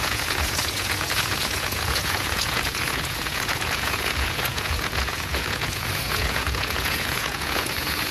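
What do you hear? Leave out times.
Steady rain falling on wet paving, a continuous patter of many small drop ticks.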